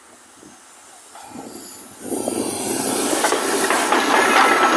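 Steam locomotive approaching and passing close by. Its sound swells about one and a half seconds in, then a hiss and a quick run of clicks and knocks from the wheels and running gear.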